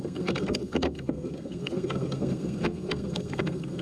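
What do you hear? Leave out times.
Heavy rain mixed with small hail pelting a camera's housing and a wooden deck: a dense, steady low rumble with many scattered sharp ticks of individual drops and stones striking.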